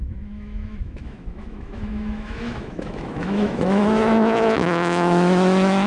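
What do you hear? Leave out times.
Rally cars passing one after another at speed on a gravel stage, about five passes. Each engine note climbs hard as the car approaches and drops away as it passes, over the rush of tyres and thrown gravel.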